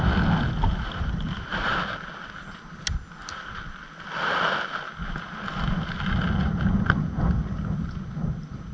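Wind buffeting the microphone in a low, gusting rumble that dies down for a couple of seconds mid-way, with a few faint clicks.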